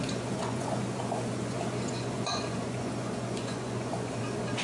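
A few faint, scattered clicks and taps as diced ham is sprinkled by hand from a small plate into a ceramic baking dish, with one slightly louder tap about halfway through, over a low steady hum.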